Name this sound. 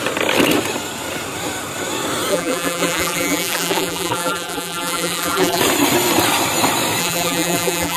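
RC car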